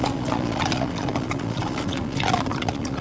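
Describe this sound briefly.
A dog's claws clicking and tapping irregularly on wooden decking as it walks, over a faint steady low hum.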